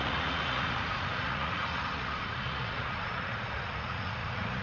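Jet engines of a Malaysia Airlines Airbus A330 departing, a loud, steady engine noise with a low hum underneath.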